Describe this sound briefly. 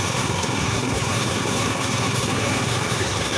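Small engine running steadily, belt-driving a rice thresher as sheaves are fed into its drum.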